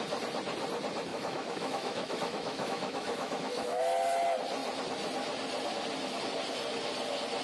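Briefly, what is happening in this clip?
SECR P class 0-6-0 tank steam locomotive running, heard from the footplate.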